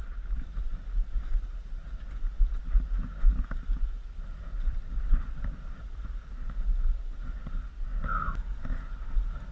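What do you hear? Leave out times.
Mountain bike riding down a bumpy, leaf-covered dirt trail, heard from a bike-mounted action camera. The microphone picks up a steady low rumble of wind and trail vibration, uneven knocks and rattles as the bike rolls over roots and stones, and a thin steady higher hum.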